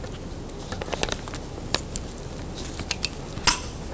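Small clicks and ticks of wires and a freshly crimped spade connector being handled on a table, with one sharp click a little before the end.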